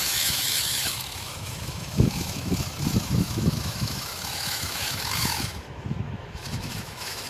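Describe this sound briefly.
Homemade RC 6x6 truck's brushed DC motor and gear train whining and grinding as it drives, the pitch wavering up and down with the throttle.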